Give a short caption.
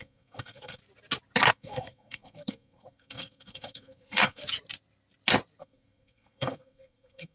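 Kitchen knife cutting up a raw chicken on a wooden cutting board: irregular knocks and clicks of the blade against the board, with quiet handling in between.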